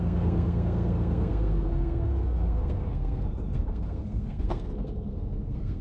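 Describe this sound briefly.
Pitts S2C's Lycoming IO-540 six-cylinder engine running at low power while the biplane taxis, a steady low drone with a clear engine note.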